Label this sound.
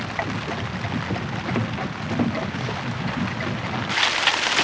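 rain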